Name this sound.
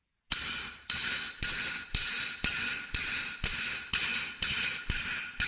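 hammer on anvil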